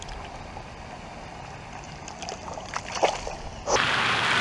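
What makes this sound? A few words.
water splashing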